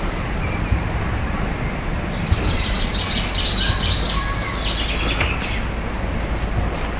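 A small bird calls quietly in the woods with a rapid run of high twittering notes, starting about two seconds in and lasting a few seconds.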